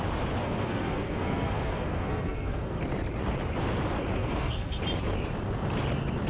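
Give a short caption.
Yamaha NMAX 155 scooter under way.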